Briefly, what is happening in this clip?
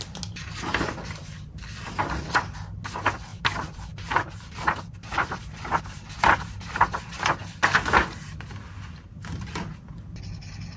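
Packaging being handled and rubbed.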